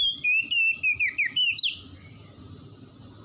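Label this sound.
magpie-robin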